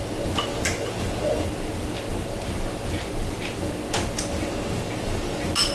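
Spoon clicking against a ceramic bowl while someone eats from it: a few separate sharp taps, two close together about half a second in, two more past the middle, and the loudest one near the end.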